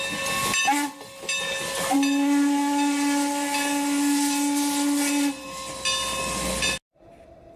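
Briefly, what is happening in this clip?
A train passes close with a loud rolling rumble and a steady low engine hum. After an abrupt cut, a steam locomotive's whistle blows two long blasts with a short toot between them.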